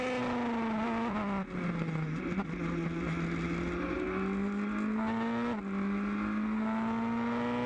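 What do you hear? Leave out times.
Wolf GB08 sports racer's engine at full throttle, heard onboard, revving up through the gears with a string of quick upshifts, each one dropping the pitch before it climbs again.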